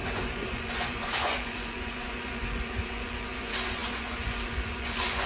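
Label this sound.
metal hardware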